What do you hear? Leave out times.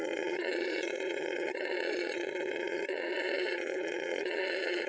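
Male red howler monkey howling loudly.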